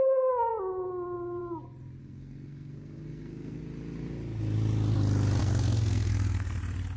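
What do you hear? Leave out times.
A wolf howl.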